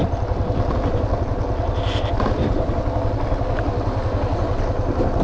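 Motorcycle engine running steadily on the move, with a rapid low beat from its firing.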